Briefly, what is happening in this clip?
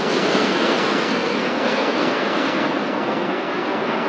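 Korean Air Boeing 787-9 Dreamliner on final approach with gear down, its two GEnx turbofan engines running at approach power as it passes low overhead. The jet noise brightens as the airliner comes over.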